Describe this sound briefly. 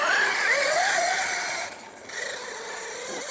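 Whine of a Losi Super Baja Rey 2.0's electric brushless motor and drivetrain, its pitch rising and falling with the throttle.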